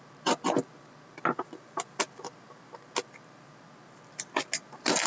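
Plastic shrink wrap on a sealed hockey card box being slit and peeled off: scattered sharp crinkles, then a denser run of crackling about four and a half seconds in.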